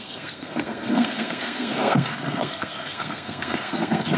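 Red plastic gas can handled and set into a plastic Drop N Fill pouring stand: scattered scrapes and knocks, with one sharp knock about two seconds in.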